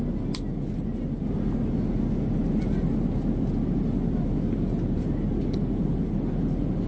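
Steady low roar of a jet airliner's cabin in flight, engine and air noise heard from a passenger seat, with a few light clicks near the start.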